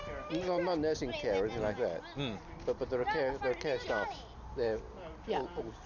Efford Walk Two: Old folks home - Old folks home